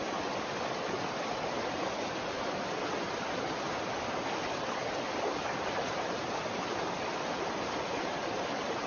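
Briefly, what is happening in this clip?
Water running down an indoor artificial waterfall column into its pool: a steady, even rush of falling water with no breaks.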